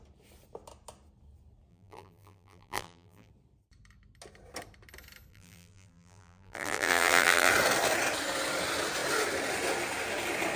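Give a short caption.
Sharp metal clicks as tin track sections are fitted together.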